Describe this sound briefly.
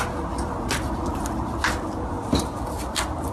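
A cardboard mailer being handled: scattered sharp taps and scrapes as it is turned over and its pull tab is picked at through a plastic shipping pouch, over a steady low rumble.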